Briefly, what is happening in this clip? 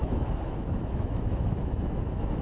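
Wind buffeting the microphone of a camera moving fast downhill behind a longboarder: a loud, steady rush with no breaks.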